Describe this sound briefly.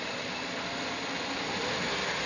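Off-road 4x4's engine running under load as it wades through a muddy water hole, with water churning and splashing around its tyres.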